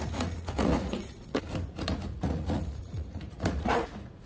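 Strong packing tape being cut and pulled off a cardboard shipping box, with irregular scrapes, crinkles and clicks of the cardboard and one sharper snap about one and a half seconds in.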